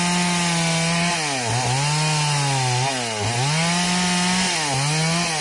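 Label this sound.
chainsaw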